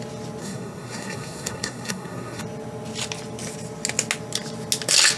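Pokémon promo card packs and cards being handled: soft rustles and clicks of the plastic wrapper and card stock, sparse at first and then louder and more frequent in the last couple of seconds, over a faint steady hum.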